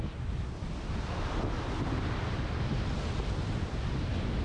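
Ocean surf washing and breaking over boulders along a rocky shoreline, a steady loud rush of water, with wind buffeting the microphone as a low rumble underneath.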